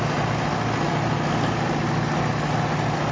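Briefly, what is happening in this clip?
Vintage tractor engine running steadily under load, belt-driving a Girard & Fils threshing machine. The thresher adds a continuous mechanical rattle and rumble.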